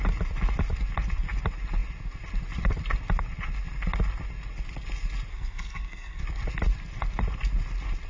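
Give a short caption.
Mountain bike rolling fast down rough dirt singletrack: a steady low rumble with constant rattling and knocks from the bike over the bumps.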